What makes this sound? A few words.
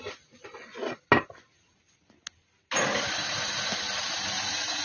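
workshop noise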